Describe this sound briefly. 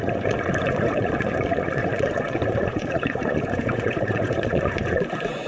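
Underwater ambience.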